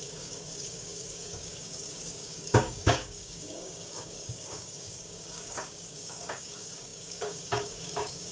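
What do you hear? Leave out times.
Sliced red onions sizzling in a frying pan over a gas burner, a steady hiss. A few scattered knocks and clicks are heard.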